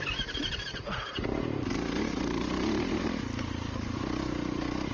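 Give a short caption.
Yamaha YZ dirt bike engine running on a woods trail, the throttle opening and closing as the bike is ridden, heard close up from the rider's seat.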